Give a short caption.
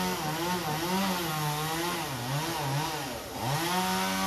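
Chainsaw cutting through a ketapang kencana trunk, the engine's pitch rising and dropping over and over as the chain bites into the wood and frees again.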